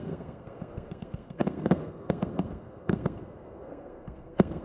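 Engelsrud 'Yess' 100-shot, 25 mm consumer fireworks cake firing: shots thump out of the tubes and stars burst overhead, about eight sharp bangs at irregular intervals, several close together in the middle.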